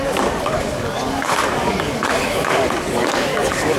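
Five or six sharp, irregularly spaced smacks of a paddleball struck by paddles and hitting a wall, with background chatter of players.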